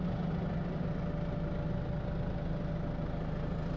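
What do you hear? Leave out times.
Fendt 313 tractor's diesel engine idling steadily, with no revving.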